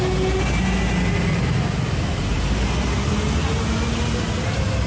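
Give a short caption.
Busy city road traffic: a steady low rumble of car and bus engines passing.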